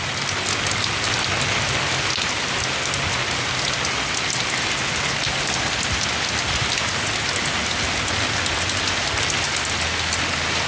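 Rain falling steadily: an even hiss with scattered sharp ticks of single drops, and one louder tap about two seconds in.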